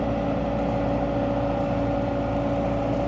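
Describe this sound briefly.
John Deere 6310 tractor's 4.5-litre four-cylinder diesel engine running steadily.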